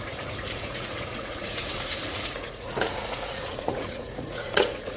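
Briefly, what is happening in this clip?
Eggplant sauce simmering in a stainless steel pot while a wooden spatula stirs it.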